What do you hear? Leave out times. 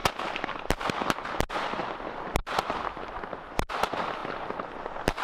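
Alba Feuerwerk 'Alpha' mini firework battery firing.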